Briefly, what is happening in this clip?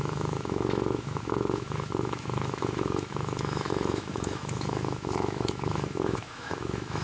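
Black-and-white domestic cat purring steadily while eating, with the irregular crunching of dry kibble being chewed.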